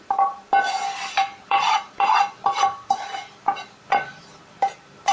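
Wooden spoon knocking and scraping against a metal frying pan while gravy is scraped out of it. There are about fifteen irregular knocks, each with a short metallic ring.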